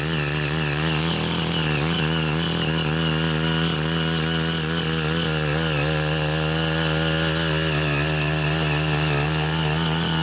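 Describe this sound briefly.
5 HP engine of a CY80 mini rotary tiller running steadily under load as its six rotary blades till the soil. The engine note wavers slightly as the blades bite.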